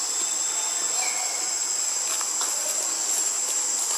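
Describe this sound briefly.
Steady high-pitched insect chorus from the surrounding forest, with a few faint short chirps over it.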